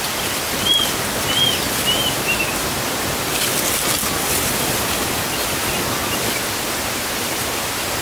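Steady outdoor background hiss, with four short high chirps in a falling series about half a second in, and a brief rustle near the middle.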